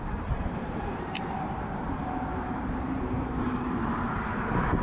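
Road traffic by the bridge: a steady rushing noise of a vehicle going by, heavy in the low end and growing louder toward the end, with one short click.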